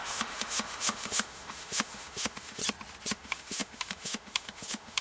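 Pela hand-operated oil extractor being pumped up to build vacuum: a steady run of short, sharp plunger strokes, about three a second.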